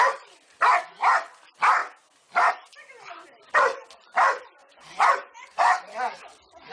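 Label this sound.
dog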